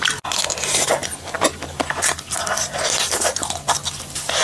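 Crunching and chewing of a tanghulu (candied fruit on a skewer) as its hard sugar glaze is bitten, a run of short, sharp crackles.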